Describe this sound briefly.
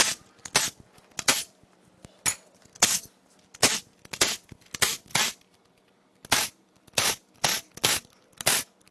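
Power tools backing out the Torx bolts of an engine bedplate in repeated bursts.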